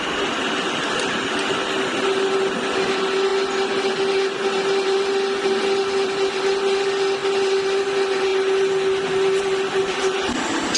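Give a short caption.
Metal lathe running and cutting steel on a heavy truck kingpin: a steady machining noise with a held tone from the cut.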